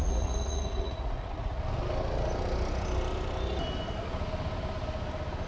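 KTM 390 Adventure's single-cylinder engine and riding noise dying away steadily as the motorcycle slows and pulls up to a stop.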